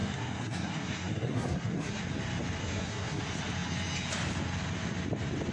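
Heavy truck diesel engine running steadily with a low drone, mixed with wind buffeting the microphone.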